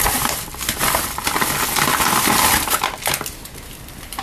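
Crinkly packaging rustling and crackling as a package is unwrapped by hand, dense for about the first three seconds, then thinning to scattered crackles.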